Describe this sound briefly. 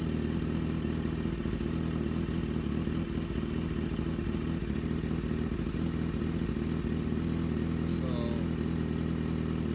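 Suzuki GSX-R motorcycle's inline-four engine idling steadily as it warms up after starting, during a check for a misfiring cylinder.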